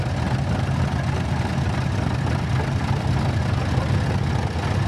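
Vintage tractor engines running steadily at low speed: an even, low engine hum.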